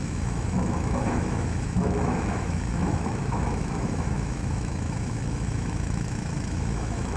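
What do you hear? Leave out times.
LiuGong 924E crawler excavator's diesel engine running steadily under working load as it digs and loads rock, with occasional clatter and scrape of stone against the bucket.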